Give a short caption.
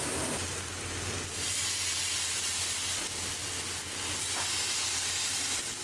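Marinated chicken pieces sizzling hard on a hot, lightly oiled grill pan over a high flame. The hiss swells and eases in waves as more pieces are laid into the pan.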